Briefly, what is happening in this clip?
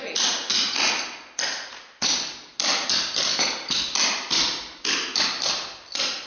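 Clogging shoe taps striking a hardwood floor in fast, rhythmic runs of clicks with brief pauses: a burton (scuff, pop, step) combined with basic steps, alternating feet.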